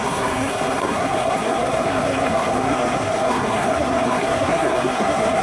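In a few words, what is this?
drill press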